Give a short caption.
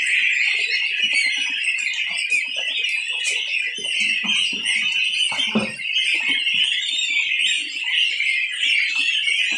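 A large flock of young goslings, about 18 days old, peeping continuously in a dense, high-pitched chorus. Scattered faint knocks sound under it.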